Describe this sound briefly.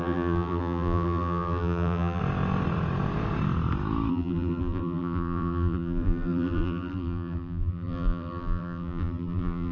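Dirt bike engine revving up and down again and again as it works over rough ground, with stones and parts of the bike clattering and knocking.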